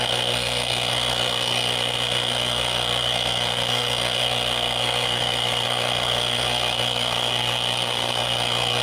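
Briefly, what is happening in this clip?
Parkside 20 V cordless compressor switching on and running steadily, its motor and piston pump giving a continuous buzzing drone as it inflates a flat motorcycle tyre. The pitch sinks slightly as the tyre pressure builds.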